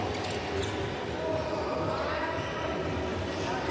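Badminton rackets striking a shuttlecock: a few sharp clicks close together in the first second, ringing in a large hall, with people's voices later on.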